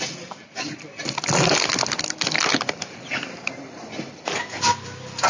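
Crinkling and crunching of potato chips and their packet, in a loud burst of dense crackles about one and a half to two and a half seconds in, then a few lighter crackles.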